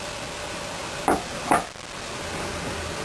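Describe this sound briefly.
Wooden frames of a two-part sand casting mould knocking against each other and the wooden workbench as the mould is opened and its halves set down.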